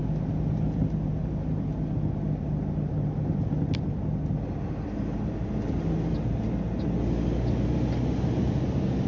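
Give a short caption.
Heavy truck's diesel engine droning steadily under load, heard from inside the cab over tyre and road noise.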